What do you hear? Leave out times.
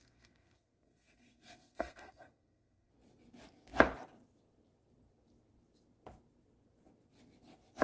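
Chef's knife cutting through ripe tomatoes and knocking down onto a cutting board.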